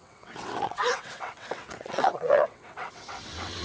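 A dog making a series of short vocal sounds, loudest about two and a half seconds in.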